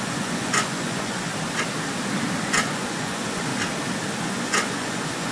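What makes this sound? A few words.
clock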